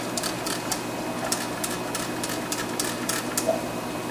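Trigger spray bottle pump squeezed over and over, making a quick, irregular run of light clicks, several a second.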